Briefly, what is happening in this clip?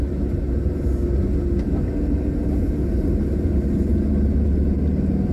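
Car driving along a paved road, heard from inside the cabin: a steady low rumble of engine and tyres, with the engine note drifting gently up and down.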